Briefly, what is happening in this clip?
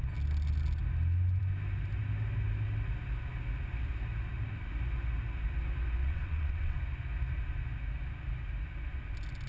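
Vehicle driving slowly along a rough dirt road: a steady low engine and road rumble with tyre and body noise.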